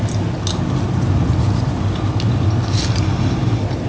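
A person chewing a spoonful of Russell avocado, with a few faint short mouth clicks scattered through, over a steady low hum.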